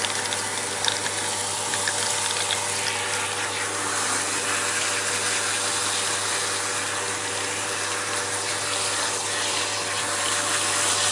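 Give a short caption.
Handheld shower head spraying water through a wet dog's coat and splashing onto the floor of a grooming bath, rinsing out conditioner: a steady rush of water with a steady low hum underneath.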